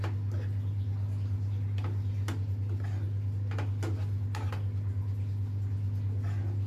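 Steel spoon scraping and knocking against a non-stick wok while stirring a chicken and vegetable stuffing, with about a dozen irregular clinks. A steady low hum runs underneath.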